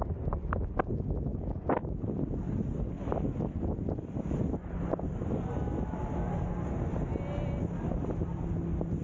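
Wind buffeting the microphone. About halfway through, a speedboat's engine comes in as a steady low drone while the boat runs past at speed.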